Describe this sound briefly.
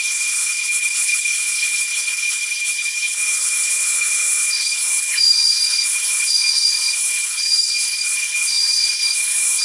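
HTM1325 CNC router's HQD spindle running at speed, a steady high-pitched whine over a hiss, as its bit carves a relief into an MDF panel.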